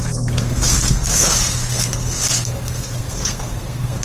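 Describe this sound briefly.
Soft, irregular rustles and scrapes of a slingshot-style sling-bow and arrow being handled while aiming, over a steady low hum.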